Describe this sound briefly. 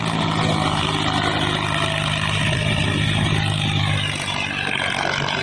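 Tractor diesel engine running hard at a steady speed under heavy load, hauling a loaded trolley through soft sand.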